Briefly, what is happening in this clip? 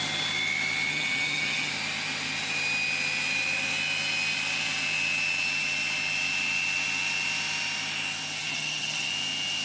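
Pratt & Whitney JT8D turbofan on a Boeing 737-200 being dry motored by its air starter, with no fuel.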